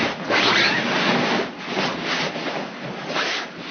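Fabric of an inflated KilosGear air sleeping pad rustling and rubbing as a person lies down and settles on it, coming in a few separate swells.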